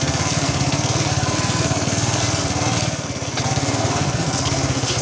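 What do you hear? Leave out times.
Motorcycle engine running while the bike is ridden over a rough, muddy dirt road. The engine note rises and falls with the throttle under a steady rush of wind and road noise.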